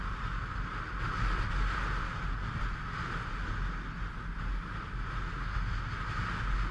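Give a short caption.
Steady rush of wind and low rumble from a motorcycle on the move, picked up by a camera mounted on the bike or helmet.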